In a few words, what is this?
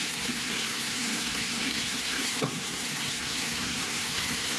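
frying meat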